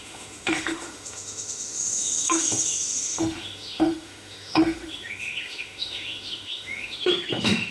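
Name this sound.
birds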